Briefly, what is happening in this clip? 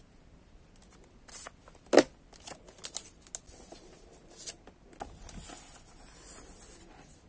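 Cardboard laptop box being opened and handled by hand.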